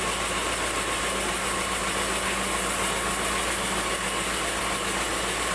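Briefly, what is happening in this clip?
Band sawmill running steadily: continuous machine noise with a constant hum that does not change or break.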